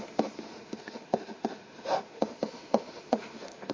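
A stylus tapping and scratching on a hard tablet surface as an equation is handwritten: a run of quick, irregular light taps and short strokes.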